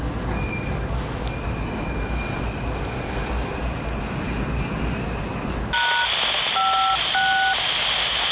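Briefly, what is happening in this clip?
Steady outdoor background noise with a low rumble.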